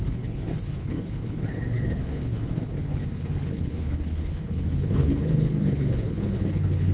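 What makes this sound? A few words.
car engine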